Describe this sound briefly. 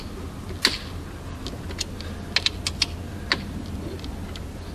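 Scattered sharp clicks and light taps of a small hex key working a seal-taped hex set screw into a fitting, blanking off an unused boost-line port. A low steady hum runs underneath.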